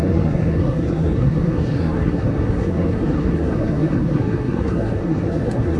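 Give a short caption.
Airbus A321 cabin noise during the climb after takeoff, heard from a window seat over the wing: a steady rush of air and the low drone of the two IAE V2533-A5 turbofans at climb thrust.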